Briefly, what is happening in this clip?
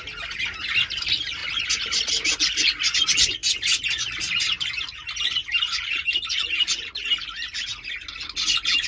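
A flock of budgerigars chattering.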